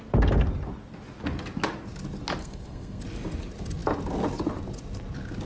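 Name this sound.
knife peeling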